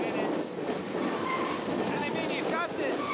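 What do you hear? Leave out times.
Freight train rolling along, heard from aboard a car: a steady rumble and clatter of wheels on rail.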